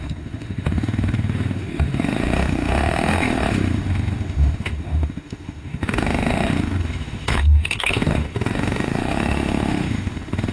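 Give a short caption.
Dirt bike engine revving up and down while being ridden. Three loud, sharp knocks, spread through the ride, stand out above it, along with a few smaller ones.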